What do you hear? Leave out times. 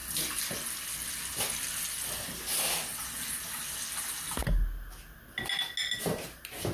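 Light clinks and knocks of dishes and utensils over a steady hiss.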